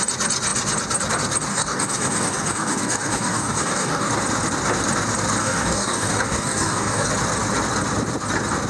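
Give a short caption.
John Deere 635 Flex header running, with a steady mechanical clatter and rasp from the reciprocating sickle knife and its drives.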